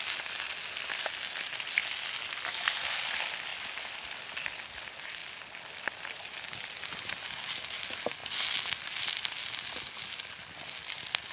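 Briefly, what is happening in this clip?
Silkworm pupae and eggs sizzling in vegetable oil in a frying pan, a steady hiss.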